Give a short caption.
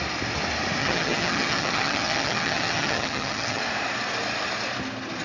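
Tatra eight-wheel dump truck's diesel engine running under load as the truck crawls across a steep slope.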